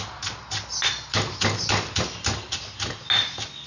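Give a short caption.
Stone pestle pounding in a stone mortar (Thai krok), grinding grilled chilies, shallots and garlic with salt and shrimp paste into chili paste.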